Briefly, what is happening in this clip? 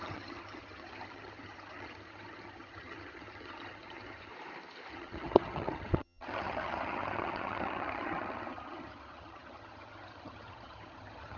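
Shallow river running over rocks, a steady rush of flowing water.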